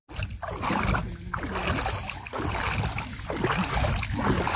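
Water sloshing and splashing around the legs of people wading through shallow sea water, with some wind on the microphone.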